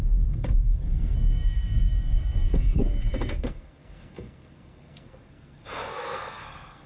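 Car moving slowly, a low rumble of engine and road noise with a few light clicks, heard from inside the cabin, that cuts off about four seconds in. About two seconds later comes a brief hiss lasting about a second.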